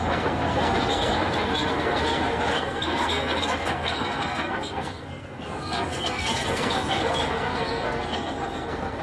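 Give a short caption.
Shantui crawler bulldozer at work: a steady low engine drone under the grinding, squealing and clanking of its steel tracks, swelling and easing in long surges as it pushes stones.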